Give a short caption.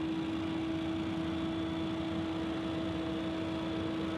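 Stand-on leaf blower's gas engine and fan running steadily at one speed: a loud constant drone with a strong steady tone.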